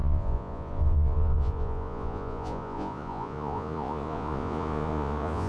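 A tram standing at a stop with a steady whine over low rumble. About halfway through, a short siren-like tone warbles up and down several times.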